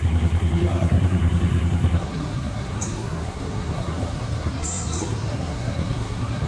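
Narrowboat diesel engine running with a steady low thumping beat, about six beats a second. About one and a half seconds in, the sound cuts to a quieter, smoother engine rumble with a few faint high chirps.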